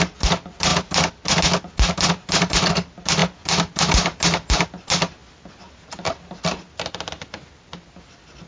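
Typewriter typing: about twenty keystrokes, each a sharp clack, at about four a second, then a few fainter clicks before it stops.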